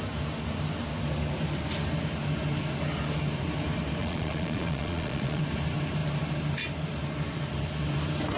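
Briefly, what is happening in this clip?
Small flour-coated fish sizzling in a non-stick frying pan over a steady low hum.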